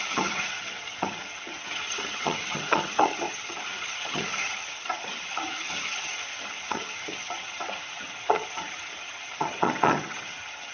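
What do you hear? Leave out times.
Chopped onion, garlic and spices sizzling steadily in oil in an enamel pot.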